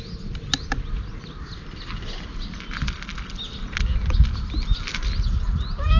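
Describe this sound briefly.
Footsteps crunching irregularly on a gravel path, with small birds chirping in the background.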